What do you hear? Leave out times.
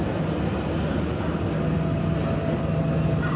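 Model diesel locomotive's sound unit playing a steady low engine drone as the locomotive hauls container wagons.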